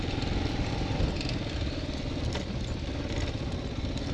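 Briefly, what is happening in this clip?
Dual-sport motorcycle running steadily as it is ridden, heard from the bike itself.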